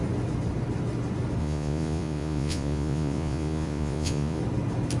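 Steady low hum with a constant noise background, broken by three light clicks in the second half.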